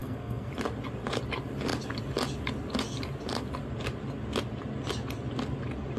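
Close-up chewing of crunchy kimchi, crisp crunches about twice a second.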